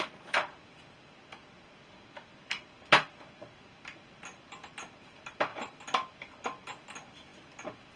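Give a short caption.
Hand tools and small metal parts clicking and tapping against an aluminium Honda CB350 crankcase as a tab washer and bolt are fitted on the selector drum. The clicks are irregular, with a few sharper, louder ones.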